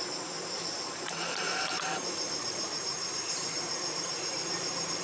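Steady high-pitched chorus of forest insects, a fast pulsing trill, with a few sharp clicks about one to one and a half seconds in.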